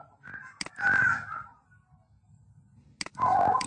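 A person's voice in two short stretches, with near silence between them, and a few sharp clicks: one about a second in and two near the end.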